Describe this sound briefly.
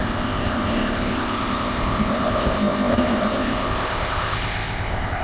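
Train running along the track.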